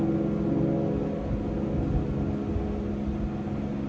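A chord on an acoustic piano dying away slowly, its notes still ringing under held keys.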